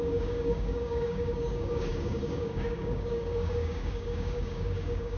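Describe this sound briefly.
Inside an MF67 Paris Métro car running through a tunnel: steady low rumble of steel wheels on rail, with a continuous high whine held at one pitch.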